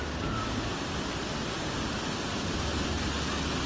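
Steady rush of water moving through a canal lock chamber, an even hiss and roar with no breaks.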